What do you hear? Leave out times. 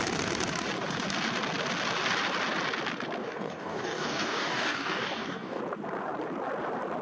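Fireworks finale barrage: many shells and mines bursting at once in continuous booming and dense crackling, with wind rumbling on the microphone.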